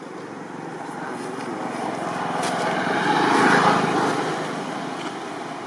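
A vehicle passing by: a steady noise that swells to a peak about three and a half seconds in, then fades away.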